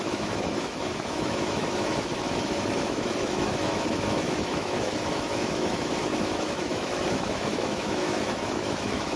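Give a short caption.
A 2016 Yamaha AR240 twin-engine jet boat running steadily at wake-surf speed, its engine hum over the constant rush of the churning wake.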